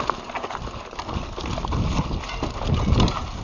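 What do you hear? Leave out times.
Mountain bike descending rough dirt singletrack, its frame, chain and fork rattling and clattering over bumps with repeated sharp knocks, and surges of wind rumble on the microphone.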